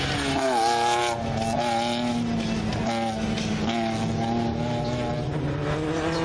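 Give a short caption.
BMW Z4 coupé race car's engine working hard through a slalom, its pitch climbing under acceleration and dropping sharply as the driver lifts or shifts, several times over.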